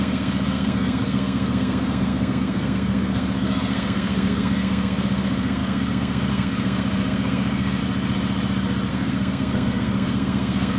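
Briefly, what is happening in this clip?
A steady low hum.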